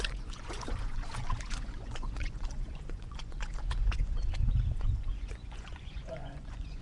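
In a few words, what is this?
water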